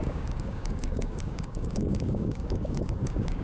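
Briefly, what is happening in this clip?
Bicycle riding noise: rapid, irregular ticking over a low rumble.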